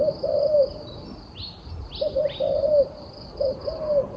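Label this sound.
dove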